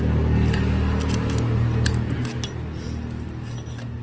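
Light metallic clicks and clinks of a motorcycle cam chain's steel roller links as the chain is worked by hand into the engine block, irregular and scattered, over a steady low hum.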